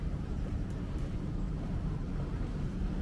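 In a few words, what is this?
boat engine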